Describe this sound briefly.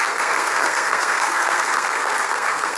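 An audience applauding.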